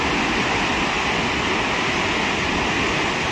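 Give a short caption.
Pacific Ocean surf breaking offshore and washing up a flat sandy beach, a steady rushing of waves.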